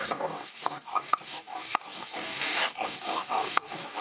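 Garlic cloves being crushed and ground with a stone roller on a stone grinding slab (shil-nora). Rough rasping strokes of stone on stone, with several sharp knocks as the roller strikes the slab.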